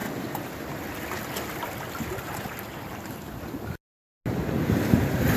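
Steady wash of sea and wind noise on a rocky shoreline. It drops out to silence for about half a second about three and a half seconds in, then comes back a little louder.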